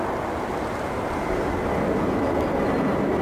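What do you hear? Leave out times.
Jet engine noise of an HK Express Airbus A320 climbing out at takeoff power: a steady rushing rumble with a faint high whine.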